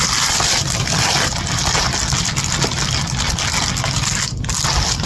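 Wrapping crinkling and rustling as a small wrapped item is unwrapped by hand, with a few short clicks.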